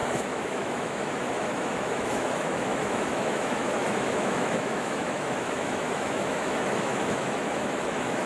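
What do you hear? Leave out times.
Typhoon storm noise: a steady, loud rush of heavy rain and water, with a few faint knocks.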